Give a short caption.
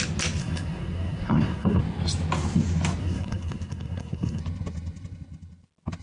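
Small clicks and scrapes of a screwdriver backing out the mounting screws of a single-pole light switch.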